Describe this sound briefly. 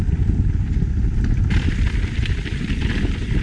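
Wind buffeting a riding mountain biker's camera microphone on a fast descent, a steady loud low rumble, with the tyres rolling over a rocky trail and scattered clicks and knocks from stones and the bike.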